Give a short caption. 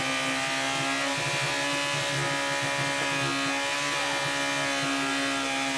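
Yamaha R1 motorcycle inline-four engine running flat out at high, steady revs, with a few brief dips in pitch, as it is run to destruction.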